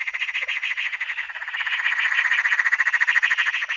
Enoggera Reservoir QLD, Australia - Amphibious Opera
Various frogs calling in the evening.